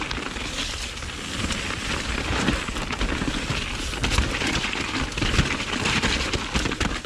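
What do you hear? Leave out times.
Downhill mountain bike running fast down rough singletrack: a continuous, dense clatter of knocks and rattles from tyres, chain and frame over roots and rocks, over a steady rushing noise.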